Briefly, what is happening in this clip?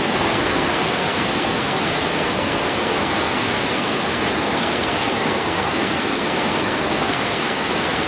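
Big ocean surf breaking, heard as a steady wash of noise with no single crash standing out.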